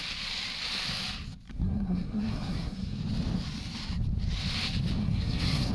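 Wind buffeting the microphone of a camera riding along with a snowboarder on a groomed slope, mixed with the hiss of the snowboard's edges scraping over packed snow in the turns. The low wind rumble gets much louder about two seconds in, and the higher hiss swells and fades with the turns.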